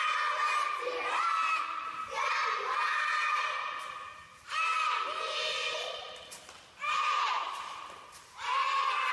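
A squad of young girls shouting a cheer together, in loud chanted phrases about every two seconds, echoing in a gymnasium.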